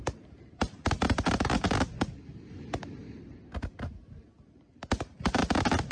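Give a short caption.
Aerial fireworks with a crackling effect.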